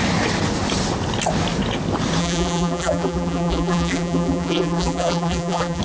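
A person chewing raw croaker sashimi with the mouth closed: soft wet mouth clicks and smacks, more of them together about five seconds in.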